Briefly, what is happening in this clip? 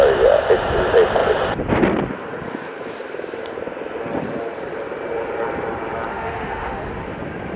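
Jet engine noise of a Cargolux Boeing 747-8 freighter climbing away after takeoff, a steady rumble that slowly fades as the aircraft recedes.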